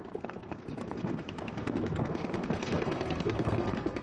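Paintball markers firing rapid, overlapping streams of shots, a dense run of sharp pops many times a second.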